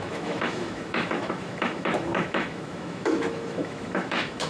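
Chalk writing on a blackboard: a string of quick, irregular taps and short scrapes as the letters are stroked out.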